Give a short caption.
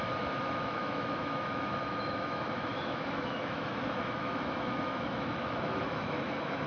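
Siemens EU44 (ES64U4) electric locomotive rolling slowly alongside a platform with its passenger train.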